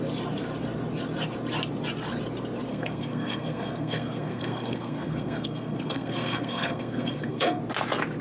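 Wooden spoon stirring broth and soup in a Ninja multi-cooker pot: wet sloshing with small scrapes and clicks. Near the end come a few sharper knocks, the loudest about seven and a half seconds in, as the spoon is set down on the pot's rim.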